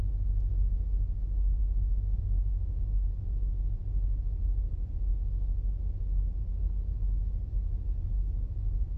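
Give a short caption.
Passenger ferry underway: a steady low rumble of its engines and hull heard aboard.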